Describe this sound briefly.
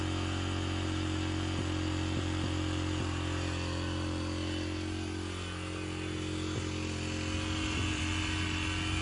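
Yamaha TT-R125's single-cylinder four-stroke engine running at a high idle.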